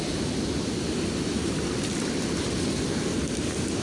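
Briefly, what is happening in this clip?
Steady low rumble of wind buffeting the microphone over flowing river water.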